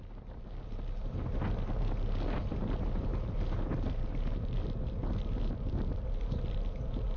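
Wind rumbling over the microphone of a camera mounted on a moving road bike, louder from about half a second in.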